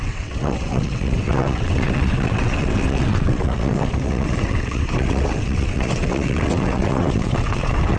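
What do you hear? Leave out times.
Mountain-bike ride-along sound from a Whyte G-170 enduro bike descending loose dirt and gravel singletrack. The tyres crunch over stones, the bike rattles and knocks over bumps, and wind buffets the action camera's microphone.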